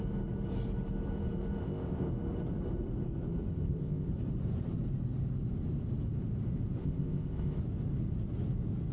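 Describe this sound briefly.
Boeing 737-900ER's CFM56-7B jet engines running with a steady two-tone hum.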